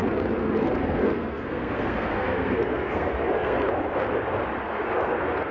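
F-16C fighter's single turbofan jet engine, running loud and steady as the jet pulls a hard, high-g turn overhead.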